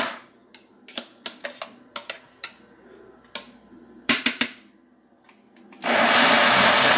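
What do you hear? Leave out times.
Countertop blender running on a thick load of cooked rice, eggs and butter, pulsed in bursts to break up the rice.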